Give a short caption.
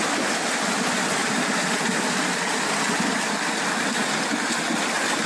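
A group of swimmers splashing and kicking freestyle at once, a steady churning of water.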